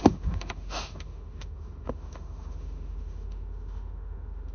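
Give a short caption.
Handling noises.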